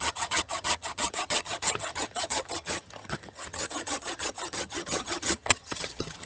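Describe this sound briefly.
Hand pruning saw cutting through a wooden branch in fast, rhythmic back-and-forth strokes.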